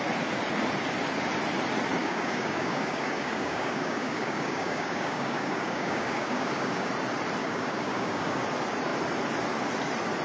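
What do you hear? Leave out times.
The Swat River rushing past in fast, turbulent whitewater: a loud, steady, unbroken wash of water noise.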